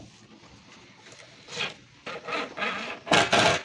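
Scraping and rubbing against a wooden subwoofer cabinet: a few rough strokes that grow louder, the loudest just before the end, then stopping suddenly.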